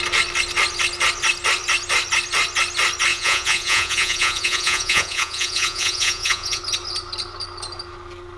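High-speed steel drill bit in a milling machine cutting through a hard spot in a cast iron casting, in a rapid pulsing chatter about five times a second over the machine's steady running tone; the hard cast iron is dulling the bit's cutting edge. The chatter fades near the end, leaving the milling machine running on its own.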